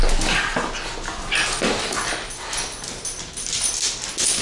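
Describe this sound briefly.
Two West Highland white terriers play-wrestling on a tiled floor.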